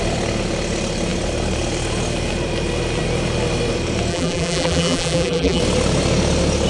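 Steady hiss of heavy rain mixed with the low hum of vehicle engines.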